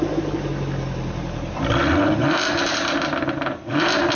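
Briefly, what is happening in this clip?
Jaguar F-Type R Coupe's supercharged 5.0-litre V8 on its stock exhaust, idling high just after starting.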